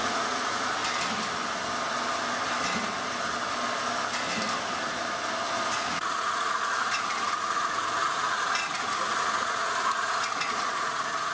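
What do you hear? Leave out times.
Candy packaging machine running: a steady mechanical hum with mint candies rattling in its feeder bowl, and light clicks repeating at an even pace from the machine's cycle.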